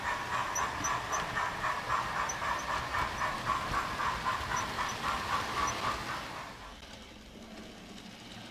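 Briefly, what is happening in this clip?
Model railway train running along the track, heard from on board: a steady electric whine with a fast rattling rhythm from the wheels on the rails.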